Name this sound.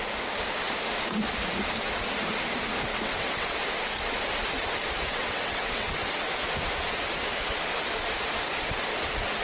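ambient noise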